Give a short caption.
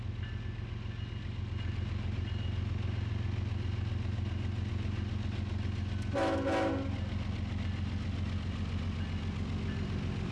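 Diesel locomotive engine running steadily, with a deep, fast-pulsing drone.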